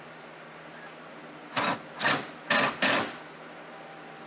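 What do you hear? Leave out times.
Handling noises from work under a car dashboard: a few sharp clicks.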